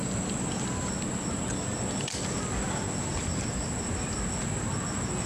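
A steady high-pitched insect drone, with one sharp click about two seconds in.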